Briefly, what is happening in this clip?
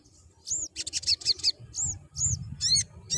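Male olive-backed sunbird calling.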